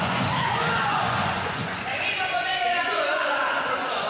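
Several young people's voices shouting and chattering at once, echoing in a large sports hall, over thuds of running footsteps on the hall floor.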